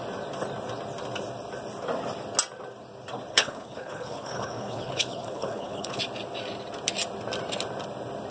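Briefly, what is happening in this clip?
Scattered metallic clicks, taps and rattles of hands and a hand tool working on the air cleaner and flexible intake duct of a big-block V8 as they are being taken off.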